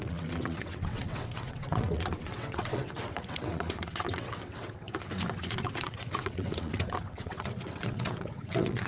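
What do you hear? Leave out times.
Freshly caught fish flapping in a plastic basin and on a boat's deck.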